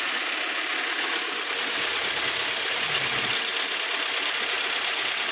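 GAZelle refrigerated van's engine running steadily at idle with the refrigeration unit's compressor engaged, while the system is being charged with refrigerant.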